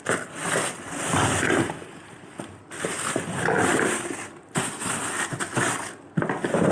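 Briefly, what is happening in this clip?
Clear plastic wrapping crinkling and rustling, with cardboard scuffs and dull thumps of hard plastic parts, as a boxed canister vacuum cleaner, its hose and floor nozzle are handled and unpacked. The noises come in irregular bursts with short quiet gaps.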